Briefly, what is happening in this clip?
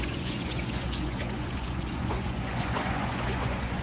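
Steady outdoor wind rumble on the microphone with a faint even hiss above it and a few light clicks.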